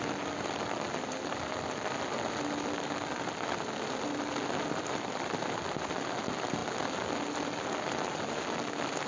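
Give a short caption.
Steady rain falling on surfaces: an even hiss of rain with many scattered sharper drop ticks.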